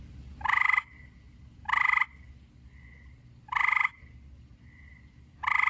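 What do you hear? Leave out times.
Gray tree frog calling.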